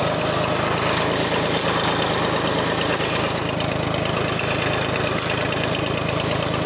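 John Deere 820 three-cylinder diesel tractor engine running steadily at a constant speed.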